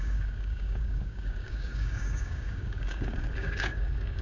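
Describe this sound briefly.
Mountain bike ridden on a dirt singletrack, heard from a camera on the bike: wind buffeting the microphone over the rumble of the tyres on the dirt.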